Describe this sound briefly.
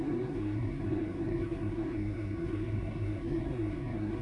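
Tractor running steadily under load, heard from inside the cab: an even drone with a strong steady hum over a low rumble, unchanging throughout.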